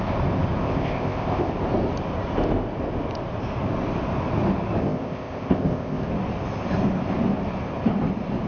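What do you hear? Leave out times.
Moscow Metro 81-775/776/777 "Moskva-2020" train running between stations, heard inside the passenger car: a steady rumble of wheels on rails.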